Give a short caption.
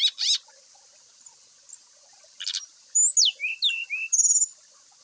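Sikatan rimba dada coklat (a jungle flycatcher, 'SRDC') singing in bursts: rapid chattering trills and gliding whistled phrases, with single sharp chips in between.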